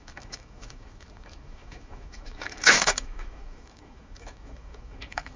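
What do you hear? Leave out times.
Adhesive-backed handlebar tape being wrapped onto drop bars.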